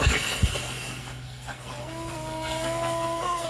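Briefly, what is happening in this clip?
Dog howls: one long drawn-out howl that slides down in pitch.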